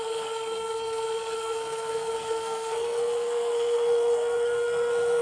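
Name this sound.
RC excavator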